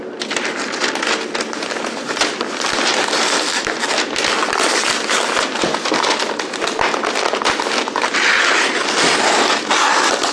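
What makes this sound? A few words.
paper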